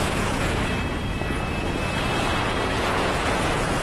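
Wind buffeting the microphone over small waves washing onto a shingle beach, a steady rushing noise. A faint thin high whine sounds for about two seconds, starting about a second in.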